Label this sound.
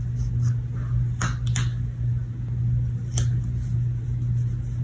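paper handling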